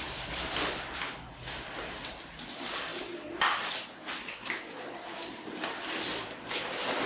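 Children's tent fabric rustling and crinkling as fiberglass frame poles are pushed through its sleeves and the tent is handled, with louder sharp rustles at the start and about three and a half seconds in.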